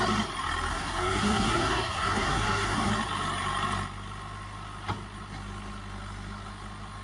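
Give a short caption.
JCB 3DX backhoe loader's Kirloskar diesel engine running under working load.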